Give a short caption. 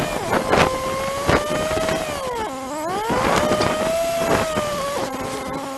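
Motorcycle engine riding at low speed.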